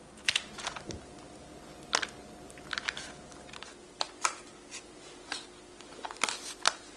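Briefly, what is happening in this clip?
Spatula spreading thick brownie batter across a parchment-lined metal baking pan: a series of short, sticky scrapes and taps.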